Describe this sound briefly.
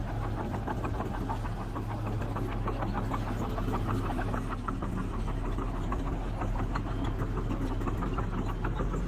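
Diesel engine of heavy earthmoving machinery, a dump truck and a small crawler bulldozer, running steadily at an even level throughout.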